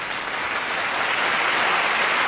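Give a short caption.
Recorded applause effect fading in, growing steadily louder.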